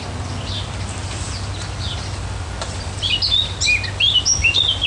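A songbird singing outdoors over a faint steady background hum: a few soft chirps, then a quick run of short chirps and whistles about three seconds in.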